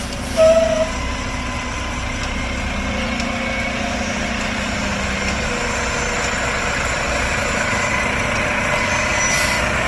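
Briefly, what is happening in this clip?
Mack MRU front-loader garbage truck's diesel engine running at raised revs while the Heil hydraulics work the arms and packer, with a steady hum.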